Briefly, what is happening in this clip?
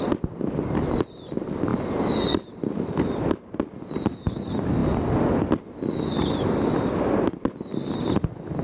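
Fireworks display: aerial shells bursting in quick succession, a steady run of sharp bangs with crackling between them. Many bursts come with a short falling whistle.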